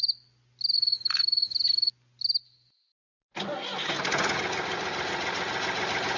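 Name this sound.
cricket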